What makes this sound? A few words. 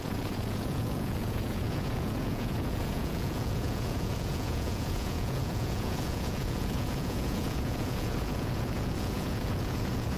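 drone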